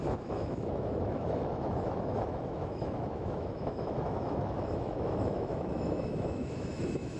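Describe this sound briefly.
Radio-controlled 700-size scale helicopter with an Airwolf fuselage flying in strong wind: a steady rotor and drive whine over wind rumbling on the microphone. The whine.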